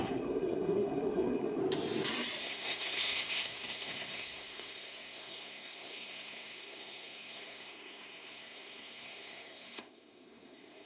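Stepper motors of a homemade CNC plasma table drive the torch gantry to its first pierce point. About two seconds in, the Primeweld CUT60 plasma torch fires with a loud hiss of arc and air, which holds steady for about eight seconds and cuts off suddenly. The torch pierces, then the machine stalls instead of moving on to cut, a fault the owner suspects is in his CNC wiring.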